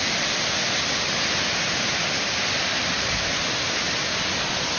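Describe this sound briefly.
Steady rushing hiss of a tall waterfall pouring into its pool.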